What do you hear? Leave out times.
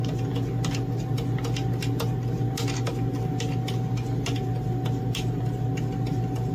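Scattered small clicks and taps of plastic and metal telescope parts being handled and fitted to a tripod mount.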